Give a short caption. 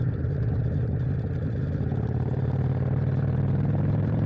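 Motorcycle engine running under way.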